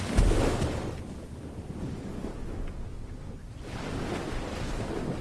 Soundscapes > Nature
WATRSurf-Gulf of Mexico Predawn Beach, calm surf 530AM QCF Gulf Shores Alabama Zoom H3VR
Gulf of Mexico Beach, Gulf Shores, Alabama, predawn. Waves, wind.
beach, field-recording, gulf, surf, waves, wind